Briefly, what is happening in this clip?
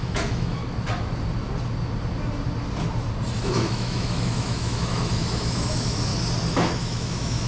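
Steady hum of kitchen machinery, with a few sharp knocks and clatters now and then.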